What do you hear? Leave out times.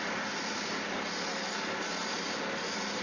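CNC roll-turning lathe cutting a large metal roll.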